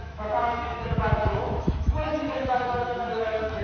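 Drawn-out men's voices calling across the ground, with a run of low thumps about a second in.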